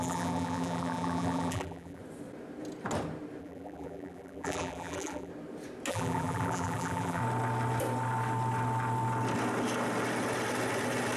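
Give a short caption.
Drill press motor running steadily as a 5/16-inch twist drill cuts through thick mild steel with cutting oil.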